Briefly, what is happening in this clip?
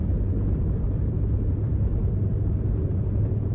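Truck engine and road noise droning steadily inside the cab while cruising at highway speed, a deep unbroken rumble.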